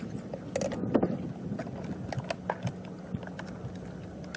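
A leopard's claws scratching and knocking on the bark of a dead tree trunk as it leaps up and climbs, loudest about a second in, with scattered sharp clicks after, over a steady low hum.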